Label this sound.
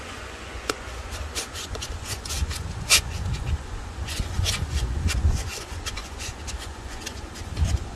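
hand handling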